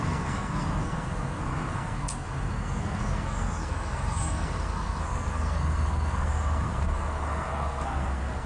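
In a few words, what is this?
bird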